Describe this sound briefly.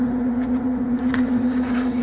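Scattered small clicks and rustles of hands handling tape and ribbon on cardstock, over a steady low hum.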